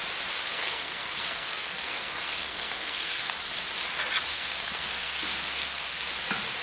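Scallops and melting butter sizzling steadily on a hot steel griddle plate, with a few faint crackles in the second half.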